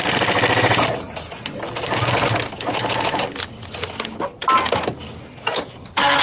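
Baby Lock Cascade computerized sewing machine stitching at a fast steady rate, then stopping abruptly about half a second in. A few light clicks follow as the work is handled.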